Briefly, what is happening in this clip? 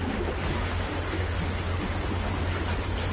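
Steady wind noise rumbling on the microphone over the steady wash of river water.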